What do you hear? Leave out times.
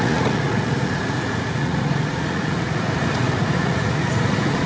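Steady low background rumble, even throughout, with no distinct events.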